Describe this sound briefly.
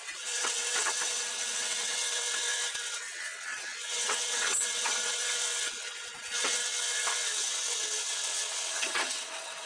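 Table saw running with a steady whine while its blade rips through an oak log held in a wooden sled jig, in repeated passes.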